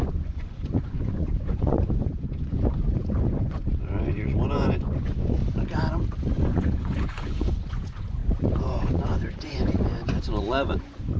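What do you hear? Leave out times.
Wind buffeting the microphone.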